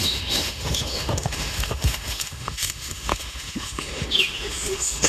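Sheep eating: faint, scattered soft clicks of cropping and chewing, irregular and quiet throughout.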